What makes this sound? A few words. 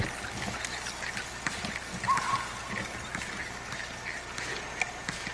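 outdoor ambience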